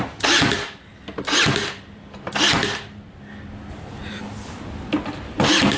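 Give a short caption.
Cordless nail gun firing nails through a pine batten into door boards.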